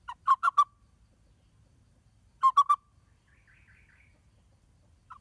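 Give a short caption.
Lineated barbet nestling calling from its tree-hole nest while it waits to be fed. A loud, fast run of sharp repeated notes opens the clip, and shorter runs and single notes follow on and off.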